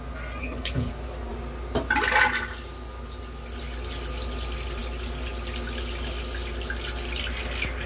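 Stainless steel toilet in a Metro-North M3 railcar flushing: a few knocks as the hinged seat is handled, then a rushing burst about two seconds in and a steady rush of flush liquid into the bowl, over a constant low hum.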